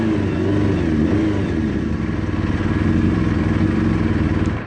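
Kawasaki ZX750 inline-four motorcycle engine running steadily, wavering a little in pitch in the first second or two, then stopping near the end. Its second-hand carburettors are not yet synchronised.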